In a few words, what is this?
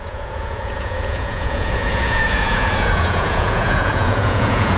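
train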